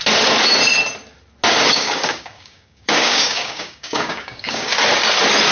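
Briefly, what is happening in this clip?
Old RCA XL100 CRT television being smashed.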